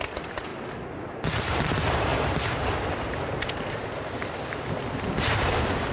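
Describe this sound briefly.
Aerial fireworks.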